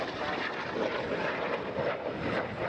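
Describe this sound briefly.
Jet noise from a Eurofighter Typhoon's twin EJ200 turbofan engines as the fighter flies its display, a loud, steady rushing sound.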